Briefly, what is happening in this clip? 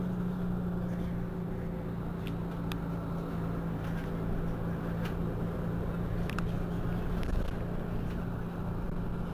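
Mercedes-Benz Citaro G C2 articulated bus idling steadily while stationary, a constant low engine hum, with occasional sharp clicks.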